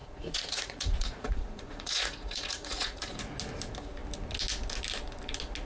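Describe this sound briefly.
Foil wrapper of a Skybox Metal Universe hockey card pack crinkling and tearing as it is handled and ripped open, in several short bursts of crackling rustles.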